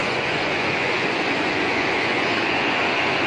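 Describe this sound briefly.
Steady rushing of muddy floodwater pouring across the valley after a landslide, an even noise that holds without a break.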